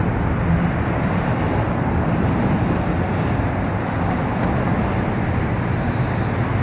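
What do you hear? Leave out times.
Steady outdoor ambience: an even rushing noise like distant road traffic.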